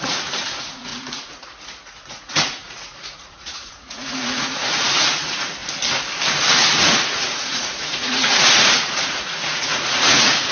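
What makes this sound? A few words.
plastic sheeting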